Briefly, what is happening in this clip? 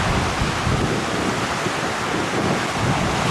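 Sea surf breaking and washing in steadily, with wind buffeting the microphone.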